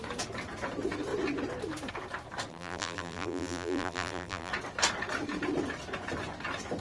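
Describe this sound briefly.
A flock of homing pigeons cooing on and off while feeding, with frequent sharp clicks of beaks pecking grain from a metal trough.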